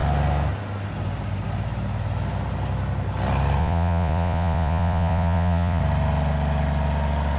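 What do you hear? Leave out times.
Heavy diesel engine of earthmoving machinery working under load.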